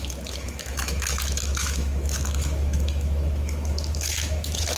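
Thin plastic wrapper of a Kraft Singles cheese slice crinkling as it is peeled open by hand: a run of small crackles, with a louder rustle about four and a half seconds in.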